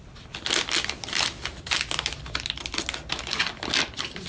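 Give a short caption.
Clear plastic sleeve crinkling and crackling in irregular bursts as it is handled and a chisel is worked out of it by hand.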